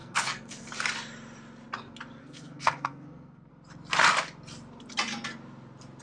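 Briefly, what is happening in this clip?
Thin aluminum trim stock being handled and set down: a string of short knocks and clicks with rattling bursts of flexing sheet metal.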